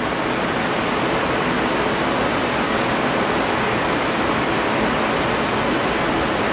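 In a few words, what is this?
stream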